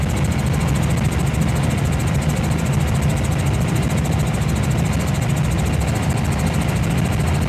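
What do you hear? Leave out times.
Robinson R44 Raven I helicopter in flight heard from inside the cabin: loud, steady drone of its six-cylinder Lycoming piston engine and rotor, unchanging throughout.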